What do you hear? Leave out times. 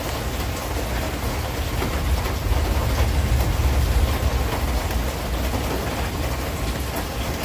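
Steady rain falling during a thunderstorm, a constant hiss full of small drop ticks, with a low rumble swelling and fading underneath.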